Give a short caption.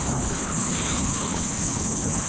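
A steady, high-pitched chorus of cicadas in the trees, over a low rumble.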